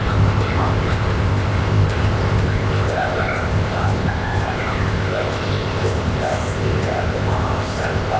In convenience stores, Sony PCM D50